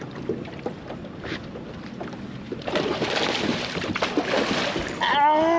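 Light water and wind noise around a boat with small knocks, swelling into a louder rush of noise about two and a half seconds in. Near the end comes a man's drawn-out, wavering vocal exclamation, the loudest sound.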